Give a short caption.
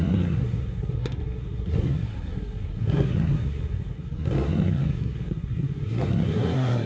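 Triumph 1200 cc parallel-twin motorcycle engine being revved through a Vance & Hines exhaust.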